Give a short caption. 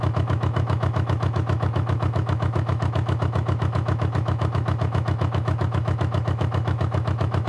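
Canal narrowboat's diesel engine running on board with a fast, even beat.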